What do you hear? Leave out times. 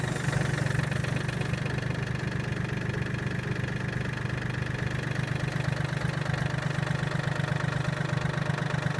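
John Deere 770's three-cylinder 1.4-litre Yanmar diesel starts instantly and settles into a steady idle.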